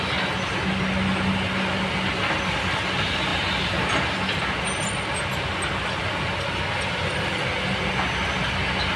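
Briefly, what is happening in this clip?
Kobelco hydraulic excavator's diesel engine running steadily as the boom and bucket work, a constant low hum.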